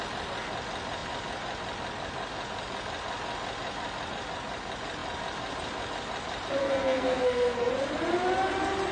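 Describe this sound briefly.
Steady background bustle of a crowd and vehicles.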